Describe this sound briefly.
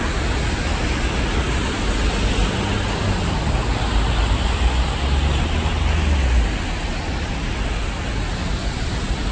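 Steady city traffic noise.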